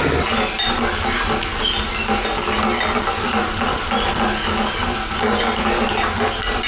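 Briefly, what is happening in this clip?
Wooden spatula stirring and scraping potato pieces and spice paste in an aluminium pot, with scattered light knocks against the pot, over a faint sizzle as the masala fries in oil.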